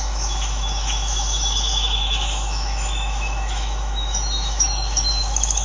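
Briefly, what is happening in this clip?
Summer field ambience: small birds singing and chirping with high whistled notes, and insects calling, over a steady low hum.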